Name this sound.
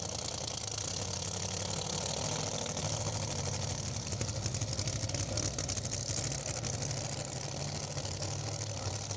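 drag car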